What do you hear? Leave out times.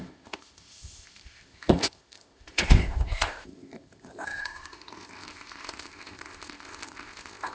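Cooking sounds.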